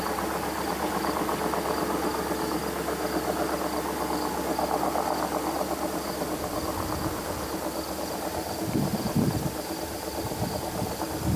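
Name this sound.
vehicle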